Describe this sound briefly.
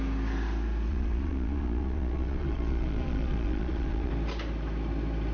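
Compact tracked excavator's diesel engine running as it digs and dumps soil.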